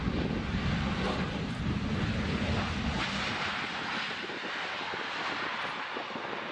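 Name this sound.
jet airliner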